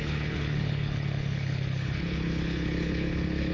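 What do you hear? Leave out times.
Honda Rebel 250's single-cylinder engine running steadily at cruising speed, heard from the rider's seat.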